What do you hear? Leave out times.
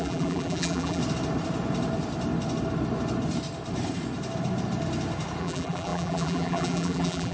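A route bus's engine running steadily under way, heard from inside the cabin, with a few sharp clicks and rattles.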